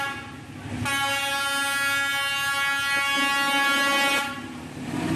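Horn of a D12E diesel locomotive: a short blast, then one long steady blast of about three seconds, after which the locomotive's running rumble takes over as it draws near.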